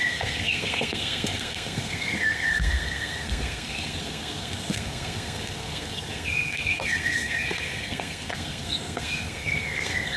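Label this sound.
bird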